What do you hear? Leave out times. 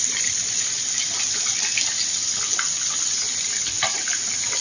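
Steel pot of chicken curry gravy at a hard rolling boil: a steady hiss with many small bubbling pops through it.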